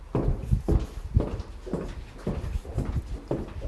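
Footsteps on a hard corridor floor, a person walking at a steady pace of about two steps a second.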